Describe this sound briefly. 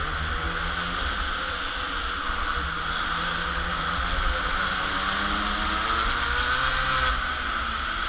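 Mini moto's small two-stroke engine running hard as the bike laps, heard from a camera mounted on the bike, its pitch rising and falling with the throttle through the corners.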